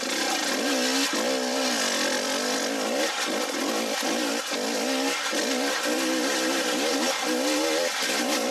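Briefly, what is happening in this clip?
Dirt bike engine under load on a steep, rocky climb, revving up and down with the throttle.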